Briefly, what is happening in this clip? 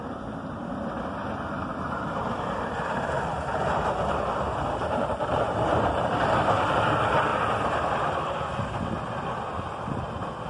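Snowplow dump truck driving past with its plow blade down: engine noise mixed with the rush of snow pushed off the blade.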